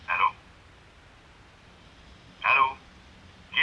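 A man's voice coming thinly through a telephone earpiece, speaking three short words with pauses between, the last a quick pair near the end.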